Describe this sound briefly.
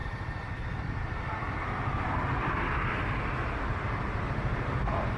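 A vehicle passing on a city street or railway: a steady low rumble.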